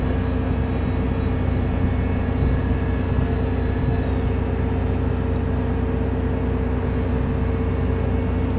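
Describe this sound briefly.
Steady machinery drone with a low hum and a few constant tones, as of ground equipment running beside a parked cargo aircraft.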